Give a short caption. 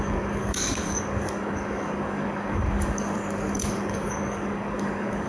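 Metal toenail nippers snipping through a thick, fungus-crusted toenail: a few sharp clicks.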